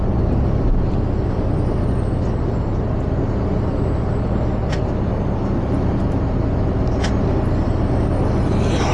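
Steady drone of a Mercedes-Benz Actros truck cruising on a motorway, heard from inside the cab: engine hum with tyre and road noise. A few faint clicks and a brief hiss about eight and a half seconds in.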